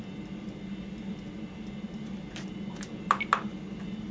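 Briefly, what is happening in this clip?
A steady low hum with a few short, sharp clicks, mostly doubled, from the navigation knob of an Edwards Vigilance II cardiac output monitor being turned and pressed to set a lab value.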